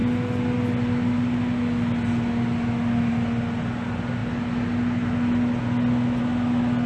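A steady low hum with a few fixed tones above it, unchanging throughout, with no bell strikes.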